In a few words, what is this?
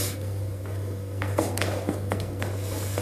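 peat scooping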